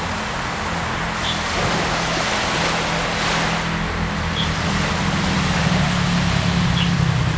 慈堤, Jinning Township - Waves and birds sound
Birds singing, Forest and Wind, Waves and tides
Zoom H2n MS+XY
金門縣 (Kinmen), 福建省, Mainland - Taiwan Border, 3 November 2014, 07:18